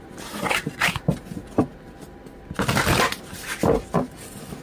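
An oracle card deck being handled and shuffled by hand: a series of irregular card rustles and taps, busiest around the middle.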